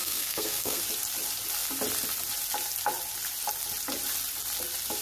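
Chopped onion and green chilli sizzling in hot oil in a non-stick kadai, with a steady hiss and a wooden spatula scraping against the pan in short, irregular strokes as it stirs.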